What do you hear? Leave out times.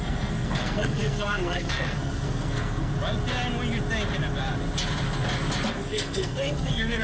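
Concrete mixer truck's diesel engine idling steadily, with scattered knocks and clanks as the metal washout bucket is handled and hung back on the truck.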